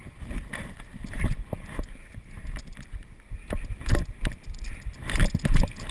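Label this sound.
footsteps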